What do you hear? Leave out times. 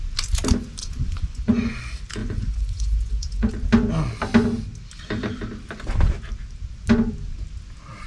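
A knife cutting through an armadillo's leg and thigh on a plastic cutting board: irregular short knocks and scrapes as the blade and the meat are handled.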